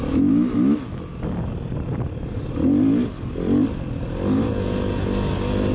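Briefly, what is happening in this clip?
Beta dirt bike engine being ridden, revving up in short bursts several times and easing off in between as the rider accelerates on a dirt trail.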